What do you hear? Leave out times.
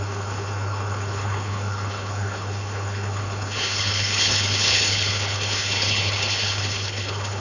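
Juki industrial sewing machine's motor humming steadily, with two runs of stitching.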